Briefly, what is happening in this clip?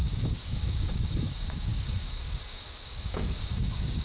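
Outdoor ambience: a steady high hiss of insects, over a low fluttering rumble of wind on the microphone, with a few faint knocks.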